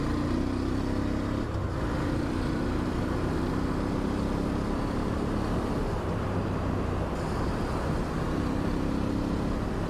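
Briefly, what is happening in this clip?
KTM 890 Adventure R's parallel-twin engine running under way, its pitch rising and falling as the throttle changes, over steady wind and road noise.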